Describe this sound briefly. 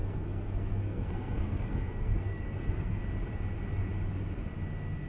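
Vehicle engine and tyre noise heard from inside the cabin while driving on a rough dirt road: a steady low rumble.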